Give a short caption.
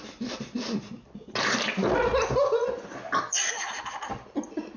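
A man trying to hold in laughter behind his hand, spluttering in short wet bursts.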